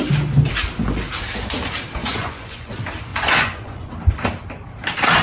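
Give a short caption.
A wooden plank door being worked open: a string of sharp knocks, clicks and rattles from its latch and boards.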